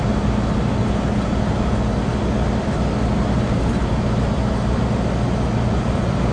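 Steady inside-the-cabin noise of a 2009 Land Rover Defender 90 driving along a motorway: its Ford Puma diesel engine running with a low, even hum, under tyre and road noise.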